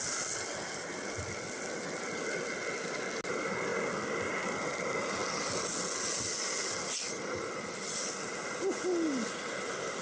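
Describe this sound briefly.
A large rump steak and mushrooms sizzling steadily on a hot cast iron pan, with a few louder flares of sizzle along the way.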